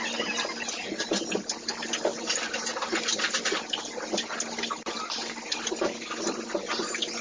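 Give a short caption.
Small clicks and rustles of wires and bullet connectors being handled and pushed together while wiring a motorcycle hazard light.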